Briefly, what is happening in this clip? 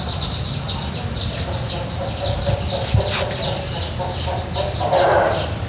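Aseel chickens.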